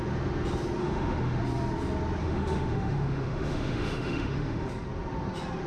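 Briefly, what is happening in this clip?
MacLean underground rock bolter tramming slowly, its engine running with a steady low hum.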